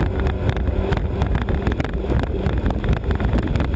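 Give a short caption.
Alfa Romeo Autodelta 2.5 V6 of a three-point racing hydroplane running hard at speed, heard from its bow amid rushing wind and water.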